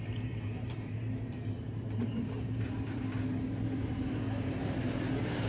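Steady low hum of a vehicle engine running nearby, with a second steady tone joining about halfway through and the sound growing louder toward the end. A few light clicks and crinkles early on come from a cat eating out of a plastic bag.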